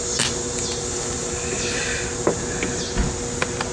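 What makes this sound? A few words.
MIG welder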